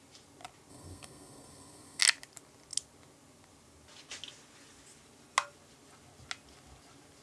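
Wire balloon whisk clinking against a glass mixing bowl while stirring soft cheesecake batter with dissolved gelatine: a scattering of irregular light clinks, the loudest about two seconds in and again about five and a half seconds in.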